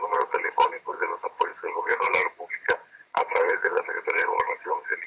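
Speech only: a man talking in Spanish, with only brief pauses between phrases.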